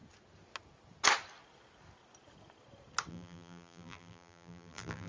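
Airsoft bolt-action sniper rifle firing a BB at the shield: one sharp crack about half a second in, followed by scattered lighter clicks and knocks.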